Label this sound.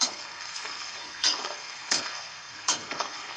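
spatula stirring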